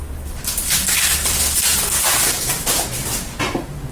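Crinkling of a foil hockey-card pack wrapper and rustling of trading cards being handled, in an irregular run of scratchy bursts that starts about half a second in and dies away near the end.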